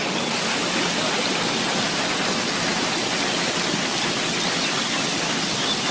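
Steady splashing hiss of a lake fountain's spray falling back onto the water.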